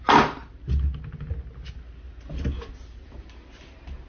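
A single short, sharp sound about a third of a second in, then soft low thumps of the camera being handled and carried.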